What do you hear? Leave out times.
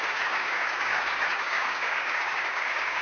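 Crowd applauding, many hands clapping at once.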